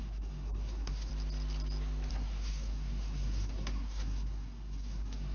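Steady low electrical hum, with faint light clicks and rustles of thin wooden strips being handled and tapped together; a sharper click near the end.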